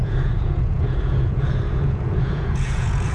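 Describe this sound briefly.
Road bike riding on pavement: steady tyre and wind rumble on a handlebar-mounted action camera's microphone, with a faint regular ticking from the bike.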